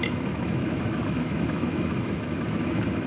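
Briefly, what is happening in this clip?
Chicken soup at a rolling boil in a pot on a gas burner: a steady low bubbling rumble.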